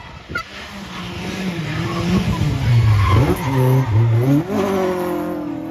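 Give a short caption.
Rally car engines at full throttle, several cars in turn, revving up and dropping back through gear changes as they come past and go away.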